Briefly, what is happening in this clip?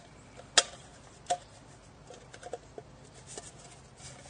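Rustling and light metal clicks and clinks of a homemade alcohol stove kit being unpacked and handled by hand, in scattered bursts.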